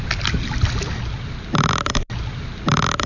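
Wind buffeting the camera microphone, a steady low rumble, with two short louder noises about two and three seconds in.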